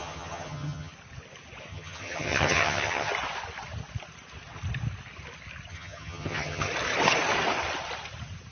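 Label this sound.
ocean waves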